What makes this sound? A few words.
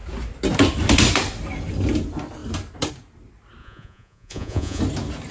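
closet door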